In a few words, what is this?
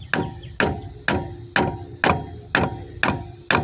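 hammer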